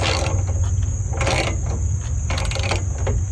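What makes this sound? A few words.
hand driver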